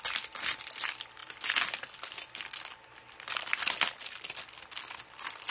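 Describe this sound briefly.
Clear plastic wrapping on a framed canvas kit crinkling and crackling as hands press and grip it, in irregular bursts.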